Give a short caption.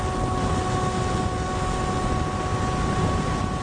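Electric motor and propeller of an RC plane running at a steady pitch, heard through the onboard camera's mic with heavy wind rush.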